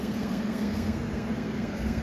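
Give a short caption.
Moscow Metro 81-717.5M/714.5M 'Nomernoy' train standing at the platform with its doors opening: a steady low hum from the stopped train under the station's noise.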